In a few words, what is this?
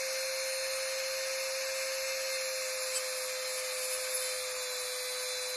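rotary tool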